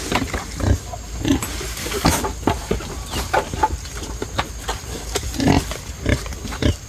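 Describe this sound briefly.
Pigs giving short low grunts now and then, over sharp snaps and rustles of leafy vines being cut and pulled.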